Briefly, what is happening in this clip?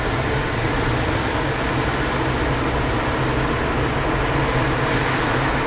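Steady in-cabin driving noise of a moving car: a low engine hum with tyre and road rumble, even throughout.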